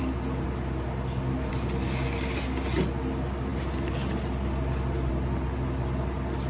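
Crumpled brown paper bag crinkling and rustling as it is handled and opened, in scattered bursts with a small click about two and a half seconds in, over a steady low hum.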